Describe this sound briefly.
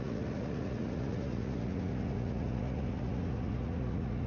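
Kubota BX tractor's three-cylinder diesel running at raised revs, driving the front rotary broom so its bristles whir.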